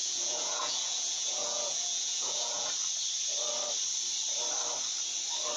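Electrolux LT12F top-loading washing machine agitating a load of bedding in high water. A short whine comes from the motor and drive with each agitator stroke, about once a second, over a steady rushing hiss.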